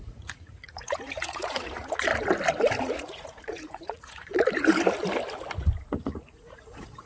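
Kayak paddle strokes in calm water: the blade dips and pulls through, splashing and dripping, two strokes a couple of seconds apart, with a low thump about five and a half seconds in.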